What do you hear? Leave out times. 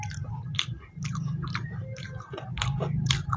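Close-up chewing of a pani puri stuffed with green chilli: many sharp crisp crunches of the fried puri shell.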